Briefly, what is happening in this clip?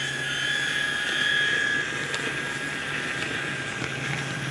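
Steady rolling train noise.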